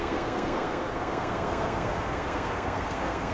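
Turbofan engines of a Boeing 737-800 airliner (CFM56-7B) running with a steady rumble. A faint hum fades out within the first second.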